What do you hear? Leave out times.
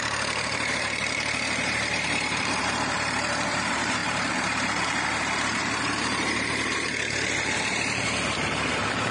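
Massey Ferguson 241 tractor's three-cylinder diesel engine running steadily under load, driving a rotavator through wet paddy-field mud.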